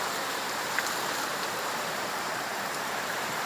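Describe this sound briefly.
River rapids: fast, silty water rushing over rocks in a steady, unbroken rush.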